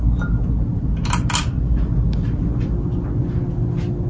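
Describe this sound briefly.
Pull-chain switch on a Hampton Bay Jericho III ceiling fan clicking.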